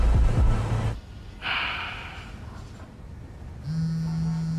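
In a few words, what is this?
breathing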